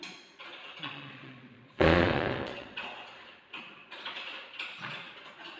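A loud thud about two seconds in, then a string of lighter knocks: a heavy ceiling-mounted inverter air-conditioner indoor unit being lifted and bumped into place overhead on metal scaffolding.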